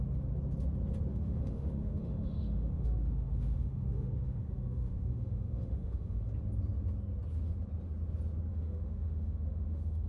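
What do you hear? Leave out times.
Bus engine running steadily while under way, heard from inside the cabin, with a low drone and road noise.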